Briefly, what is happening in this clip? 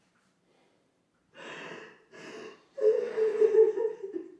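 A woman crying.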